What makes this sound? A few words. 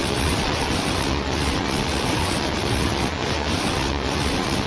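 waterfall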